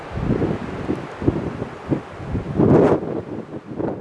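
Wind buffeting the microphone in irregular gusts, with a low rumble. The strongest gust comes about three seconds in.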